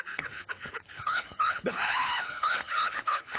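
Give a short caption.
Two men laughing together, a quick, continuous string of repeated ha-ha-ha's.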